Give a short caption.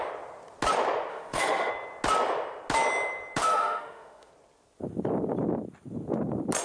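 Walther PPS M1 9mm pistol fired in four strings of quick shots, about seven or eight to a string, with short pauses between strings. The shots ring with a metallic clang, the sound of hits on steel targets.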